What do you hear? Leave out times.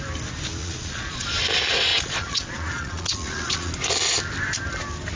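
Someone slurping hot roasted egg off a leaf used as a spoon.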